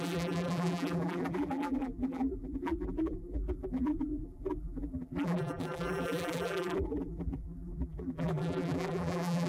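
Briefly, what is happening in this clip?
A scuba diver's exhaled bubbles rushing from the regulator, heard underwater.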